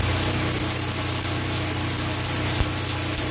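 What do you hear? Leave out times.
Stick-welding arc crackling and hissing steadily over the steady running of a gasoline engine-driven welder, with a few short sharp pops.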